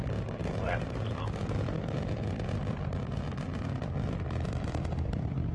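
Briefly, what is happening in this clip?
Antares 230 rocket's first stage, two RD-181 kerosene-oxygen engines, firing during ascent: a continuous deep rumble.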